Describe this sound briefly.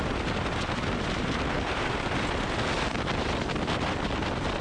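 Go-kart engine running at racing speed, heard from the kart itself under heavy wind buffeting on the microphone.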